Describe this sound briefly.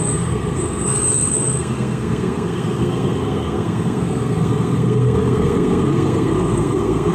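Steady rumble of road traffic.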